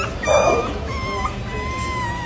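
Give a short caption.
A bully-breed puppy howling: a few short high yelps.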